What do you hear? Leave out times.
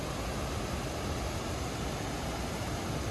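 A large mountain waterfall close by: a steady, even rush of falling water.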